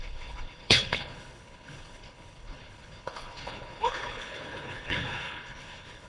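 Bowling alley noise: a sharp knock about half a second in, then scattered lighter knocks and clatter of balls and pins, with a brief squeak midway.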